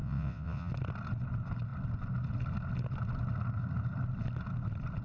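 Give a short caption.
Steady, muffled rumble of a mountain bike rolling over a dirt and rock trail, picked up by an action camera mounted on the rider, with wind on the microphone and small knocks and rattles from the bumps.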